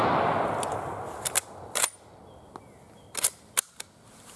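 The echo of a 6.5 mm Carcano M91/38 rifle shot dying away over about a second and a half. It is followed by a series of sharp metallic clicks as the Carcano's bolt is worked to eject the spent case and chamber the next round.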